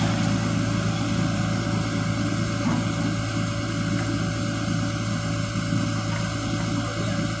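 A low, steady purring chorus of frogs calling from a partly frozen pond, a dense rapid pulsing that goes on without a break.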